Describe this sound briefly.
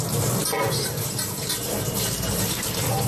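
Water running from a tap into a sink while dishes are washed by hand.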